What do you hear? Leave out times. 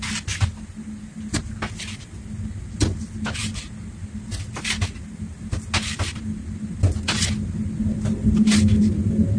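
Pocket-knife tip stabbing and twisting through corrugated cardboard against a wooden board: irregular sharp taps and short scratches.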